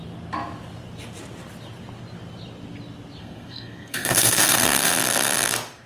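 MIG welding arc laying a short tack weld on a steel frame joint: a loud, steady crackling hiss with a low buzz that starts about three and a half seconds in, lasts about a second and a half and cuts off suddenly. Faint bird chirps before it.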